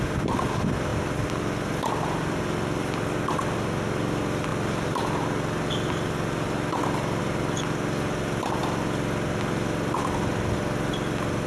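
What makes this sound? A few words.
tennis ball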